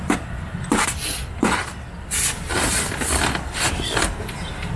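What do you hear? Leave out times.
Handling noises from someone working in a car's footwell.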